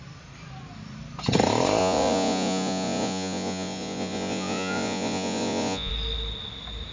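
A Stihl 070 chainsaw's large single-cylinder two-stroke engine fires up about a second in and revs briefly. It then runs steadily with a fast, even putter for about four seconds and cuts off suddenly.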